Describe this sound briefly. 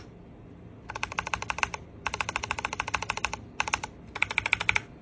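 Typing on a 1st Player Uni-Q mechanical keyboard fitted with Akko CS Lavender Purple V2 tactile switches lubed with Krytox 205g0, with foam dampeners and a tape mod.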